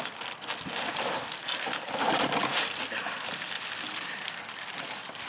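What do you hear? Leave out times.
Plastic garbage bag rustling and crinkling as a person inside it squirms and climbs out.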